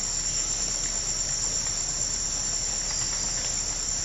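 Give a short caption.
Steady high-pitched chorus of insects, with a few faint short bird chirps.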